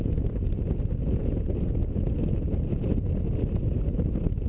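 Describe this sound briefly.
Steady low wind rumble on the microphone of a camera mounted on a Honda Gold Wing motorcycle cruising at road speed, mixed with the bike's riding noise.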